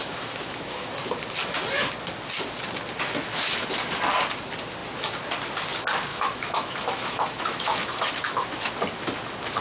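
Six-week-old puppies eating dry kibble from a glass bowl and moving about on a tile floor: a run of irregular small clicks and crunches from kibble and claws.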